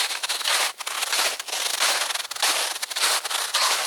neoscenes: ice walk, Suomenlinna
a warming early spring sunshine, finally looking a bit red-shifted (still much of the winter blue-shift left, however), night air still very cold, far below zero -- footsteps leave this sonic trace.
Helsinki, Finland, 16 April, 14:44